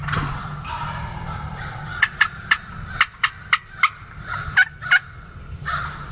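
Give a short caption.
Wild turkeys calling.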